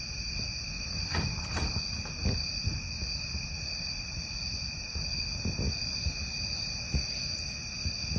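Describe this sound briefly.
Steady chorus of night insects singing in several high pitches at once, with scattered short knocks and clicks.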